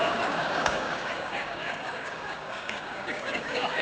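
Theatre audience laughing steadily, with one sharp click about a second in.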